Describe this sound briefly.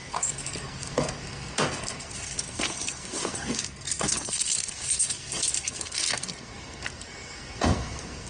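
Car keys and a key fob jangling and clinking in a hand, with rustling, while getting into a car.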